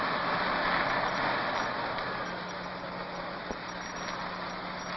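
A car driving up and pulling in: steady engine and road noise that slowly eases off, over the constant hum and hiss of an old film soundtrack. There is one faint click a little past halfway.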